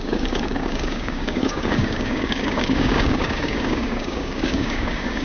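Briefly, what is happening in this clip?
Mountain bike ridden along a dirt forest singletrack.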